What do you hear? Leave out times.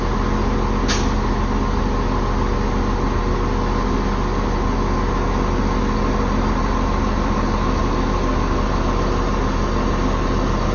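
Diesel passenger train standing at the platform, its engines idling with a steady hum.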